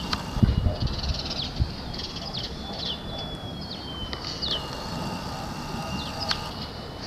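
Small birds chirping in the background: short, high, quickly falling chirps repeating irregularly, over a thin steady high whistle. A brief low rumble comes about half a second in.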